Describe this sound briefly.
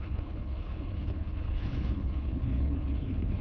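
Steady low rumble with a constant hum of a running engine, holding level throughout.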